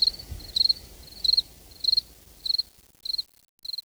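Crickets chirping faintly, a short chirp about every two-thirds of a second at an even pace, growing fainter and dying away near the end.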